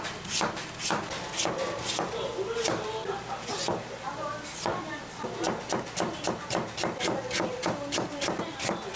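Kitchen knife chopping food on a cutting board: a few spaced strokes, then fast, even chopping at about five strokes a second from about five and a half seconds in.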